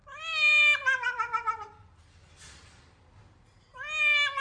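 Cat yowling while being bathed: two long, drawn-out meows, each sliding down in pitch, the second starting near the end.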